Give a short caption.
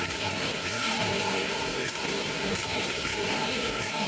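Kawasaki KDX200's single-cylinder two-stroke engine running while stationary.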